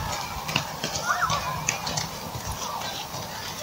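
Horses moving about on muddy ground: faint, scattered hoof steps and soft thuds. There is one short high call about one and a half seconds in.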